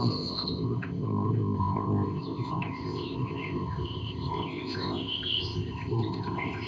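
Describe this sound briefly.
Small birds chirping and calling, short scattered notes throughout, over a steady low hum.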